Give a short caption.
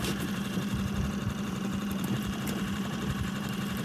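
Boat's outboard motor running steadily at low trolling speed, a constant hum with a few faint ticks.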